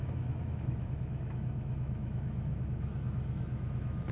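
2001 Ford F-150's 5.4L V8 idling fast just after starting, a steady low hum heard from inside the cab as the idle settles from about 1,700 toward 1,200 rpm.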